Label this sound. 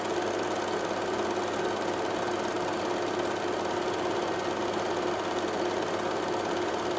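machine hum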